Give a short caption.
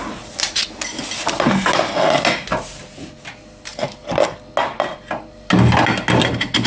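Handling noise: scattered clicks, scrapes and knocks as the plastic drain-filter cap of a Candy washing machine is unscrewed and a rag and a plate are shifted about on the floor beneath it.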